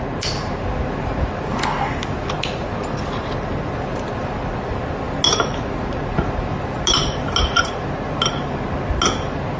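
Metal chopsticks clinking against ceramic bowls while eating: a few soft taps early, then a run of about six sharp, briefly ringing clinks in the second half.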